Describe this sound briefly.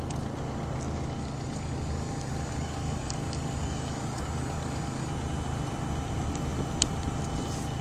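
An engine running steadily in the background as a low drone.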